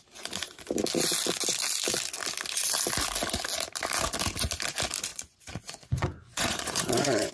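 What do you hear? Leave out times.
Foil wrapper of a Topps baseball card pack being torn open and crinkled in the hands.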